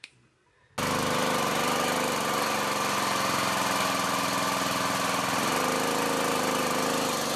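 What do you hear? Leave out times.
Honda GCV160 single-cylinder engine on a pressure washer running loud and steady, without surging, after F10 fuel-cleaner additive cured its hunting idle.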